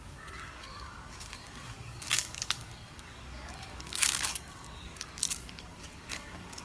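Dry fallen leaves crunching underfoot in a handful of short, separate crunches, the longest and loudest about halfway through, over a low steady outdoor background.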